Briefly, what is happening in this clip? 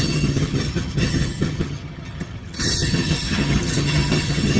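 Freight train tank cars rolling past, steel wheels rumbling and clacking on the rails with high, thin wheel squeal.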